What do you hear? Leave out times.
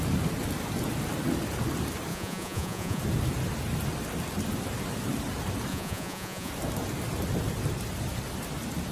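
Steady rain with a low, rolling rumble of thunder.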